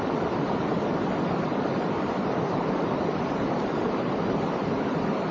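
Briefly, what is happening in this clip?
Steady, even rushing water noise, a hiss with no separate drops, splashes or knocks.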